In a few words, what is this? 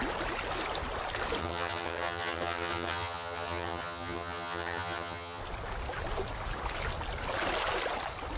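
lake waves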